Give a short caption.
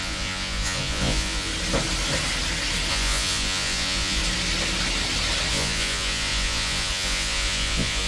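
Chicken pieces frying in a hot pan on a gas stove, a steady sizzle as they brown for brown stew chicken, with a few light clicks as they are turned.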